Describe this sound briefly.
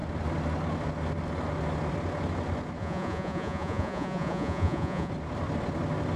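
Drag-racing car engines, a Plymouth Duster's among them, idling loudly and steadily while the cars sit staged at the starting line.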